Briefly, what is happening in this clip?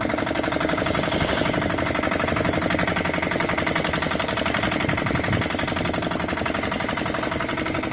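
Fishing boat's engine running steadily while the boat is under way, an even, rapid firing rhythm at a constant pitch.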